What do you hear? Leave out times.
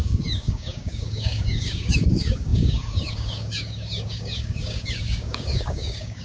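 A flock of small birds calling overhead: many quick, high chirps and twitters overlapping without pause, over a low steady rumble.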